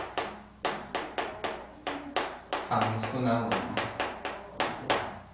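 Chalk writing on a blackboard: a quick, irregular series of sharp taps and short scratches as each stroke hits the board. A man's voice murmurs briefly about two and a half seconds in.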